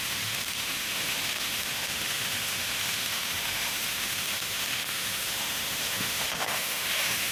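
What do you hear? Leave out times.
Steel spatula scraping and clacking against a wok as chopped cow eyeballs in chili paste are stir-fried.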